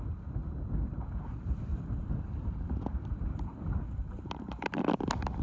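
Wind buffeting the microphone over a steady low rumble from the fishing boat, with a short run of clicks and knocks about four and a half seconds in.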